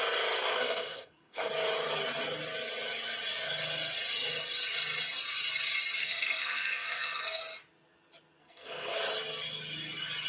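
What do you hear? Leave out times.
Turning gouge cutting a spinning blank of solid timber on a wood lathe.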